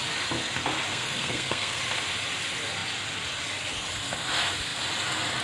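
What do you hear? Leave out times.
Oil sizzling steadily under a stuffed potato paratha (aloo paratha) shallow-frying on a nonstick tawa. A few light knocks and scrapes come from a wooden spatula pressing the bread.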